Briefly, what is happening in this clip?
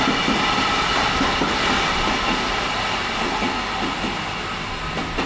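A Berlin S-Bahn electric multiple unit runs past, its traction motors giving a whine of several tones that rise in pitch, over wheel clatter on the rails.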